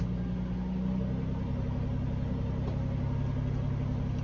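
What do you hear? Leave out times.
Toyota 4Runner's 4.0-litre V6 starting.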